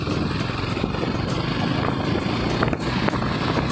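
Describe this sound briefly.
KTM Duke 250's single-cylinder engine running while the motorcycle is ridden.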